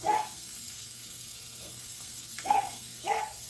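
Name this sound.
dog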